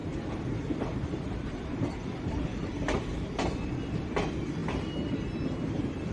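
Passenger train coaches running on the track, heard from an open coach doorway: a steady rumble of wheels on rails, with a handful of sharp clacks from the wheels on the track around the middle.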